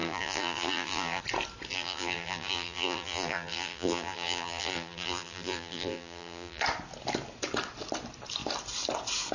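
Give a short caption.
A dog eating chicken soup from a ceramic bowl.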